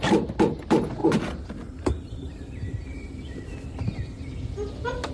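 Quick clattering knocks on metal as a dog clambers over the levers and controls of a small locomotive, then a quieter stretch with faint bird chirps, and a couple more knocks near the end.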